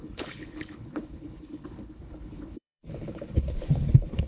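Steady high chirring of insects, with a small splash about half a second in as a small crappie is dropped back into the water. After a cut, low bumping and rumbling with light ticks and rattles near the end.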